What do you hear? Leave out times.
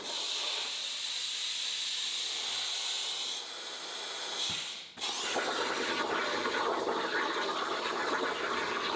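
Hypertherm plasma torch cutting quarter-inch mild steel: a loud, steady hiss of the arc and air jet.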